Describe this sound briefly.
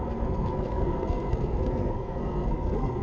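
Wind rushing steadily over the microphone of a bike-mounted action camera as a road bike rides at speed, a constant low rumble with no let-up.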